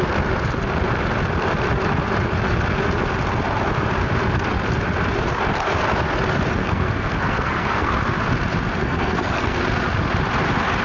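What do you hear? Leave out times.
Bicycle tyres rolling on a paved cycle path with a steady hum, mixed with wind noise on the microphone and car traffic on the road alongside.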